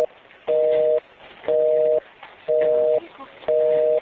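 Telephone busy tone heard over the phone line after the call is cut off: a steady two-note beep, half a second on and half a second off, about once a second.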